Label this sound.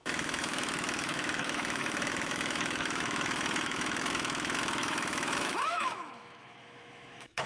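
power tool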